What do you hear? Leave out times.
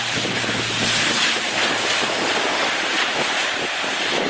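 Airbus A400M's four Europrop TP400 turboprop engines and propellers running at high power in a loud, steady roar as the aircraft passes the crowd low and draws away.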